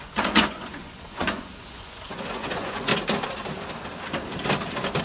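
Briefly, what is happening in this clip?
Heavy earthmoving machine's diesel engine running under a stream of sharp clanks and knocks.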